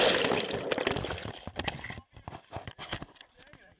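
A loud splash as a person drops from monkey bars into a pit of muddy water, with water churning right against the helmet-mounted camera for about two seconds, then fading into scattered sloshing.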